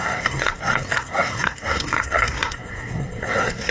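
Stone roller knocking and grinding on a flat grinding stone (shil-nora) as dried red chillies are crushed. It makes sharp, gritty clacks about twice a second.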